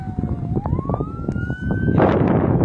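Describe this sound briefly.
A warning siren wails, slowly rising and falling.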